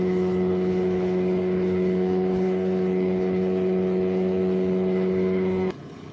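Boat's outboard motor running at a steady, unchanging speed, then cutting off abruptly about five and a half seconds in.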